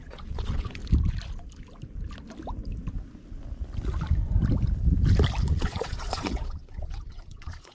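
Hooked brown trout splashing and thrashing at the water's surface as it is drawn in close and grabbed by hand, the splashes thickest around the middle. Underneath is a low rumble of wind on the microphone.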